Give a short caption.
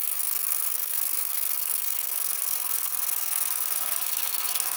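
Stuart 10V single-cylinder double-acting model steam engine running on compressed air.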